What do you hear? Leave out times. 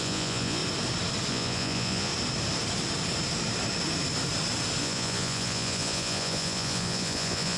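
Aircraft turbine engine running steadily: a constant high whine over a loud rushing noise, with no change in pitch or level.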